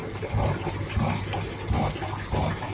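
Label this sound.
scissors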